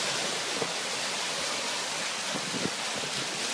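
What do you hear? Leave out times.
Sea surf breaking and washing over shoreline rocks, a continuous rush that swells and eases in three long surges.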